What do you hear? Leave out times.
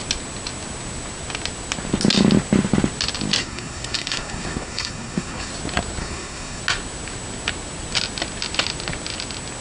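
Plastic screen bezel of an Asus Eee PC 1005HA being pressed back onto the display by hand.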